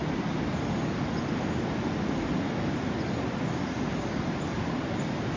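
Coastal jungle ambience: a steady low rumble with faint, short, high chirps repeating about twice a second.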